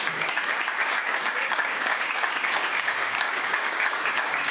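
Audience applauding: dense, steady clapping at a constant level.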